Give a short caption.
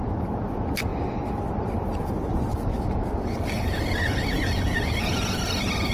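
Steady wind rumble on the microphone.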